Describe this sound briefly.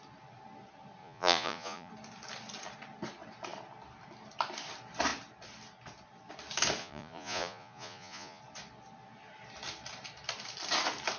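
Cardboard box and packaging being handled and pulled apart.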